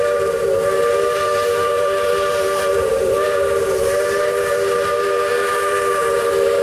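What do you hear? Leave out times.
A steam locomotive's chime whistle blows one long blast of several notes at once.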